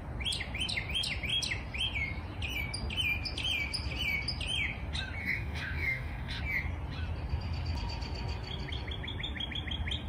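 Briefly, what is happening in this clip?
Small songbirds singing and calling: runs of quick chirps stepping down in pitch, with short buzzy trills now and then, over a low steady rumble.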